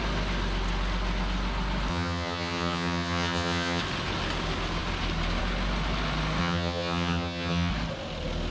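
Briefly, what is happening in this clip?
Turbocharged 270 hp engine of an Isuzu ten-wheel dump truck labouring as the truck reverses on slippery wet dirt.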